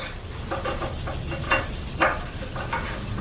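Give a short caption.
Hand tools clinking and clicking against the metal chain guard and its mounting bolts as the bolts into a 212 kart engine's crankcase cover are tightened: irregular clinks and a few sharper knocks.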